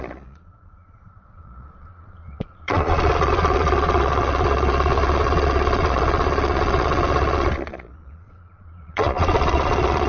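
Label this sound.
outboard motor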